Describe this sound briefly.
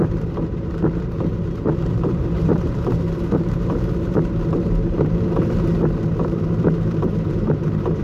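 Car interior noise while driving on a wet road.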